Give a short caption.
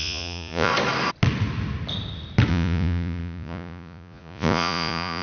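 Basketballs bouncing on a hardwood gym floor, with sneaker squeaks and gym echo, in short segments of a workout.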